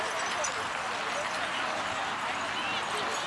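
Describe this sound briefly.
Pugs barking now and then over the steady chatter of a crowd of people.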